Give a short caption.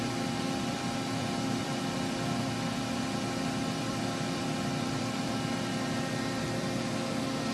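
Toshiba BTD-200QF CNC horizontal boring mill running under power: a steady machine hum and whir with several held tones.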